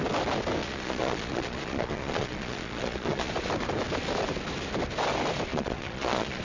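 Loud, uneven wind buffeting on the microphone at the open door of a Rajdhani Express coach running at full line speed, with the train's running noise underneath.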